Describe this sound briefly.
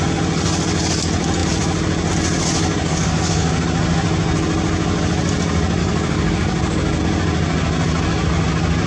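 An engine idling steadily, a low even hum.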